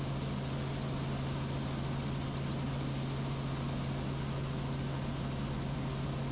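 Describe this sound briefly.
Helicopter engine and rotors running steadily: a loud, constant low hum over an even rush of noise.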